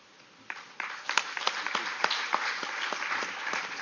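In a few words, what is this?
applause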